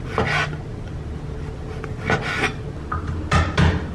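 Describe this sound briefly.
Chef's knife chopping mushrooms and green chilli on a wooden cutting board.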